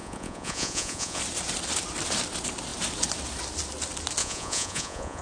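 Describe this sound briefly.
Knife carving a wooden stick: irregular short scraping and cutting strokes of the blade on the wood.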